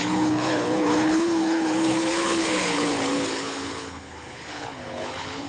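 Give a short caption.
Winged sprint car's Gaerte-built V8 running flat out on a time-trial lap.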